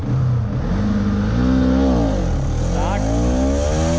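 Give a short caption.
Bajaj Pulsar RS 200's single-cylinder engine accelerating hard through the gears.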